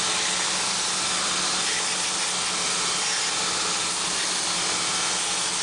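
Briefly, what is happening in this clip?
Damascus steel lure being sanded.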